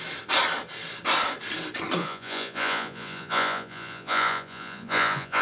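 A person breathing rapidly and noisily in short, sharp breaths, about two to three a second.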